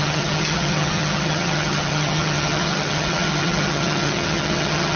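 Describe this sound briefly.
1955 Chevy pickup's engine cold-starting.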